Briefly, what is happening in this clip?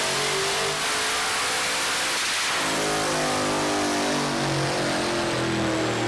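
Twin-turbocharged Chevrolet Silverado engine at full throttle on a chassis dyno, its note climbing with a thin high turbo whistle over it. After a sudden cut, the truck launches and accelerates hard down a drag strip, the engine note rising and dropping back at each gear change.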